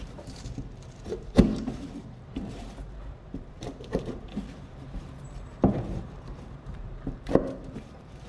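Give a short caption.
A kitchen knife knocks against a plastic cutting board in a stainless steel sink, a dozen or so irregular sharp chops.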